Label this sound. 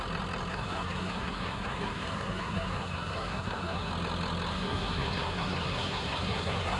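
diesel engine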